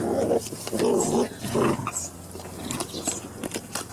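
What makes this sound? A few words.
puppy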